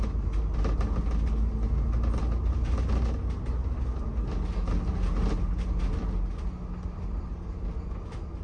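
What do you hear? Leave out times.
City bus engine and drivetrain heard from on board, over a steady low road rumble. The engine note climbs as the bus pulls away and drops back in steps at the gear changes, several times over. Short rattles and clicks from the bus body come through on top.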